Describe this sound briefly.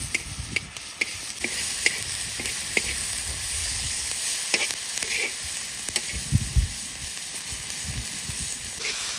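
Diced lamb heart, liver and chopped bell peppers sizzling on a hot steel saj griddle, with a metal slotted spoon clicking and scraping on the steel as they are stirred.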